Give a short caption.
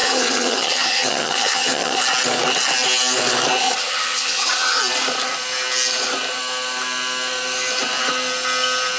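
Benchtop hollow-chisel mortising machine running with a steady electric whine while its chisel is plunged again and again into a wooden board to cut square mortises.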